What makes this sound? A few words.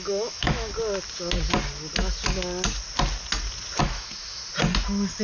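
wood chopping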